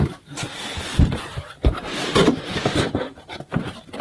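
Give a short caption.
Cardboard shipping box being opened.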